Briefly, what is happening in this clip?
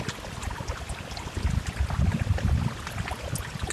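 Heavy rain falling and running down a window: a steady hiss with scattered drop ticks.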